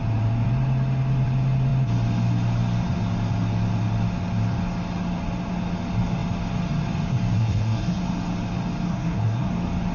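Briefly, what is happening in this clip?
Hot air rework station blowing a steady, humming stream over a laptop logic board chip, its low tone shifting now and then.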